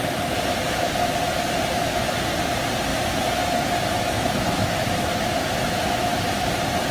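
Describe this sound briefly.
PDQ Max Air car wash dryer blowers running, a loud, steady rush of air with a constant whine from the fans.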